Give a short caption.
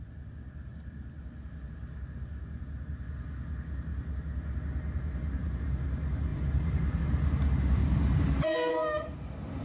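KiwiRail DL-class diesel-electric locomotive running, its engine rumble growing steadily as it approaches.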